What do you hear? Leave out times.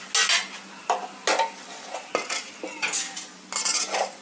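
Kitchen utensils and dishes clinking and knocking in an irregular clatter of short hits.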